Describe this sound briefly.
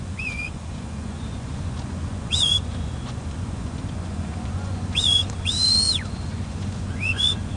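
A shepherd's whistled commands directing a working sheepdog: a series of short, high whistle notes, some rising quickly.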